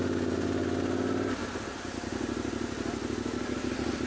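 Motorcycle engine running at low speed, a steady note that drops to a quieter, lower, pulsing note about one and a half seconds in.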